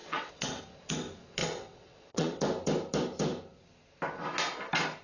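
A hammer striking a flat steel bar laid over a ball bearing, tapping the bearing down into the bore of a 3D-printed handle. About four spaced blows come first, then a quick run of six or so, then four more.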